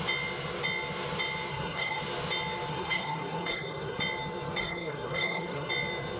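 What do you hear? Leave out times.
Diesel locomotive of the Cape Cod Central dinner train running at the platform.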